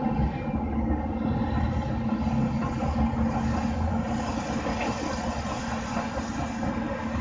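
Heavy diesel engines of a Caterpillar D11 dozer and wheel tractor scrapers working during push loading, a steady low rumble with a constant drone.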